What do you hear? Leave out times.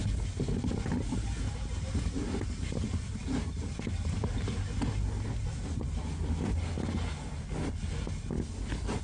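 Handling noise as a pleated cabin air filter is bent and pushed into its housing behind the glove box: irregular scrapes, rustles and light knocks of the filter frame against the plastic, over a low steady hum.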